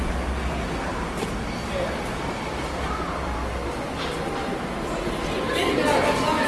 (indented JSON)
{
  "date": "2010-12-23 15:30:00",
  "description": "Varese, Einkaufszentrum, Dauerberieselung, Norditalien, Konsummeile",
  "latitude": "45.82",
  "longitude": "8.83",
  "altitude": "388",
  "timezone": "Europe/Rome"
}